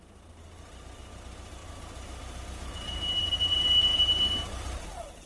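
A car pulling up: a low engine and road rumble grows louder, then a high, steady brake squeal lasts about a second and a half as it slows to a stop, and the rumble fades.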